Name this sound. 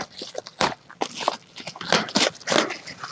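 plastic wrapper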